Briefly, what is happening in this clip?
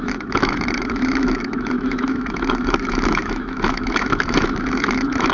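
Continuous noise of a mountain bike being ridden on a trail: a steady drone with many small rattling clicks throughout.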